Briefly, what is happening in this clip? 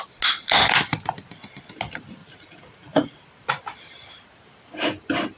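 A beer can and glass being handled on a table: scattered light clicks and knocks.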